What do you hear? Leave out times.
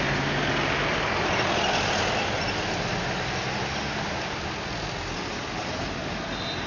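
Road traffic going past on a highway: the engines and tyres of heavy vehicles and cars, swelling as each one passes.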